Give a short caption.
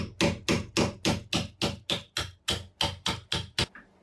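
A quick series of hammer blows on metal.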